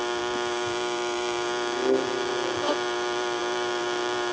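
Steady mains-type hum, a buzzy stack of tones, from the speaker of a one-chip AM radio tester hooked to the Grunow's antenna coil and tuning condenser, heard between stations as the dial is turned. Two faint ticks come about two and three seconds in.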